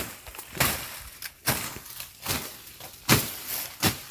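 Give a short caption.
Machete slashing through brush and undergrowth.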